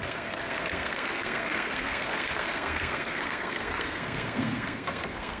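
Audience applauding, a dense patter of many hands clapping that thins out near the end.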